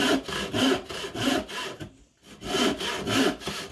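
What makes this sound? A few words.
hand saw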